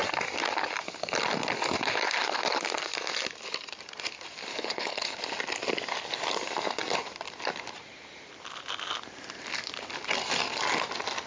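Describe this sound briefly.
Clear plastic bag and foil food pouches crinkling and rustling as they are handled and packed into the bag, in irregular bursts with a couple of short pauses.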